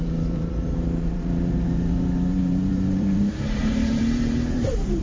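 Toyota Supra engine accelerating, heard from inside the cabin, running clean on a newly replaced ignition coil with the misfire gone. The revs climb with a faint high whine rising alongside, drop sharply at a gear change about three seconds in, climb again, and fall away briefly near the end.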